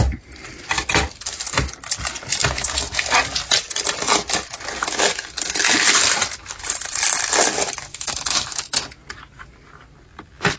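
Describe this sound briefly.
Cellophane shrink-wrap on a plastic CD jewel case crinkling and tearing as it is cut with scissors and peeled off, with many small clicks.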